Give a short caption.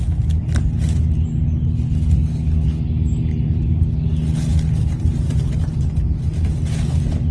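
A puppy's paws scratching and rustling in dry pine needles on top of plastic-wrapped pine-straw bales.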